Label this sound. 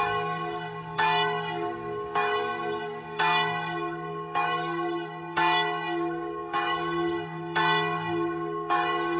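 church bell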